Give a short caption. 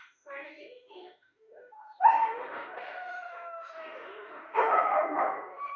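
Dogs barking in shelter kennels in separate bursts.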